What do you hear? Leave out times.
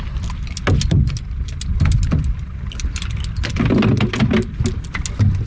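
Wind rumbling on the microphone, with irregular splashes and sharp clicks as a hooked redfish thrashes at the surface beside the boat and is lifted out on the line.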